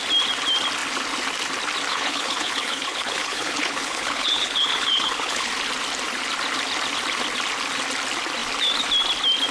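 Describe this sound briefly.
Small fountain trickling steadily. Over it, high bird twitters.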